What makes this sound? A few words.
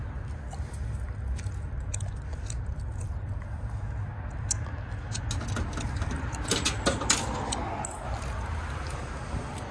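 coin slot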